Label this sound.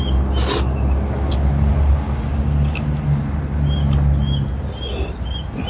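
engine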